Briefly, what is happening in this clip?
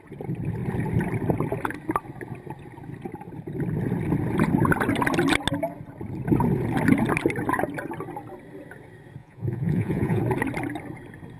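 Scuba diver's regulator breathing heard underwater.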